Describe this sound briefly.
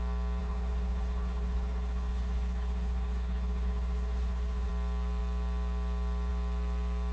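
Dead air: a faint, steady electrical hum and buzz, a low tone with a ladder of overtones that never changes.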